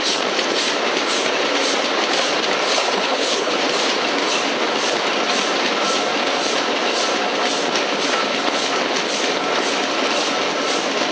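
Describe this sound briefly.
Steam-hauled passenger train on the move, heard from an open carriage window: a steady rushing rumble of wheels on track.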